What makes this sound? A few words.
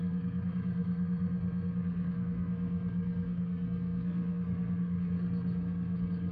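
boat engine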